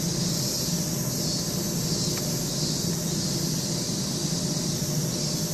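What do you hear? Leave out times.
Steady background ambience.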